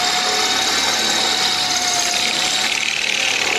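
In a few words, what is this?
electric drill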